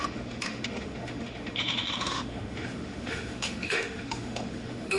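Light clicks and clinks of a glass salsa jar and its lid being handled, with a short rattling run about two seconds in and a few sharper clicks near the end.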